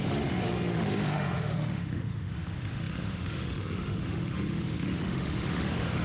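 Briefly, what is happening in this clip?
Racing quad (ATV) engines revving up and down as riders race.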